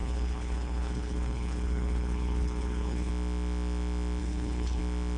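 Steady electrical mains hum, a low, unchanging buzz with its overtones.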